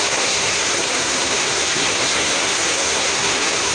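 Heavy rain pouring down, a dense, steady hiss of a downpour.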